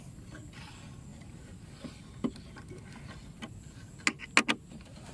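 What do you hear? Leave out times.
Scattered metallic clicks of a folding hex key set being handled while bolts are loosened.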